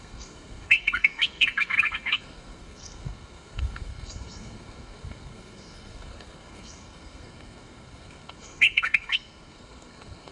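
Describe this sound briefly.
Stripe-throated bulbuls singing in four short phrases of quick notes.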